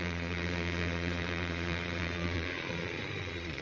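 Farm tractor's diesel engine running while hitched to a loaded trolley in loose soil. About two and a half seconds in, the engine note drops and wavers, then settles again.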